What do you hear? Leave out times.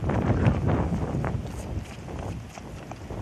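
Sneakered footsteps running on a hard court with a soccer ball being tapped and kicked.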